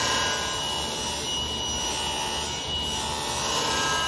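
Powermatic table saw running, its blade cutting through a sheet of MDF: a steady, loud rush with a thin high whine.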